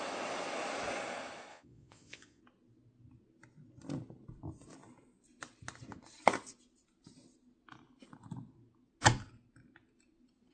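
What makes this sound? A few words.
heat gun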